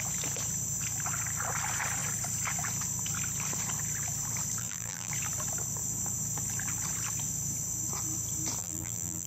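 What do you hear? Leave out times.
Steady high-pitched chorus of crickets and other insects, with a low steady hum underneath.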